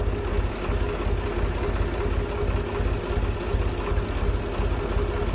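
Swaraj tractor's diesel engine idling steadily with an even low chug.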